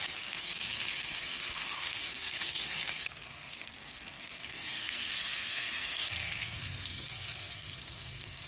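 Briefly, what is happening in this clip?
Marinated chicken pieces frying in hot oil in a cast iron skillet, a steady sizzle whose level shifts abruptly a few times.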